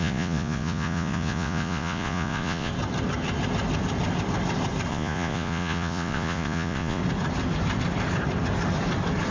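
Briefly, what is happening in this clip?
Long rake of covered freight wagons rolling past close by, wheels clattering steadily over the rail joints, with the diesel engines of the ALCO locomotives hauling it running on as they draw away.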